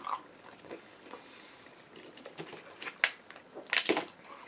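Close-up mouth sounds of chewing a fried chicken sandwich: soft wet clicks and crunches, with a sharp click about three seconds in. Near the end comes a short cluster of rustling crackles as the sandwich is pulled apart in its paper wrapper.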